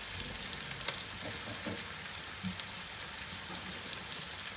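Raw paratha dough, folded with desi ghee between its layers, sizzling steadily on a hot non-stick frying pan over a high flame, with fine crackles through the hiss.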